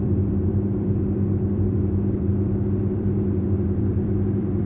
Prešernova ulica, Maribor, Slovenia - corners for one minute
one minute for this corner: Prešernova ulica 19